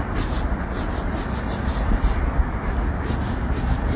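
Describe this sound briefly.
Blue Crayola colored pencil shading on sketchbook paper.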